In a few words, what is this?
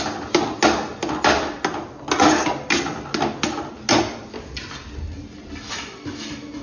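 ladle and pan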